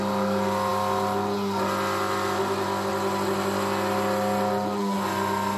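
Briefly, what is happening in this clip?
A 500 W ER11 spindle motor on a desktop CNC router runs at about half speed as its 3 mm bit cuts wood, giving a loud, steady whine.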